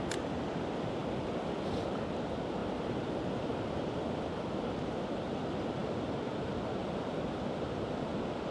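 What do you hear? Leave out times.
Kern River water rushing steadily.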